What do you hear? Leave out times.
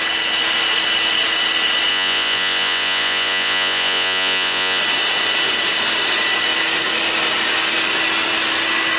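Home-built propane gas turbine made from a Buick Grand National turbocharger, its turbine whining at a steady high pitch over a rushing roar.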